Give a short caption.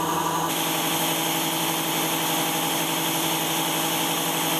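Makino J3 machining center running while hobbing a spline on a crankshaft: a steady mechanical hum with a few held tones.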